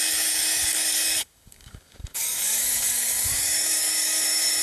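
Cordless drill motor whining in two runs: it stops about one and a half seconds in, starts again a second later at a lower pitch, steps up in pitch twice, then cuts off sharply.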